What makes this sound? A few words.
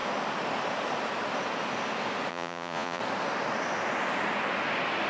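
room noise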